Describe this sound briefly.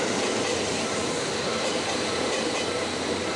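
Seibu 10000 series "New Red Arrow" limited-express train running past close by: a steady rumble of wheels on rail, with a few sharp clicks as the wheels cross rail joints.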